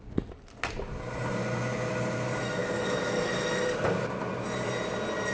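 Meat bandsaw starting up about a second in, then running steadily with a held whine as its blade cuts through a beef rib section, taking the plate off the rib bones. Two light knocks come just before the saw starts, as the meat is handled.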